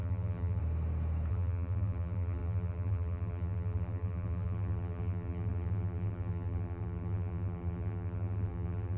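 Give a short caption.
Interior sound of a 2006 New Flyer D40i transit bus at highway speed: its Cummins ISL diesel engine runs with a steady low drone under continuous road and tyre noise, heard from the passenger cabin.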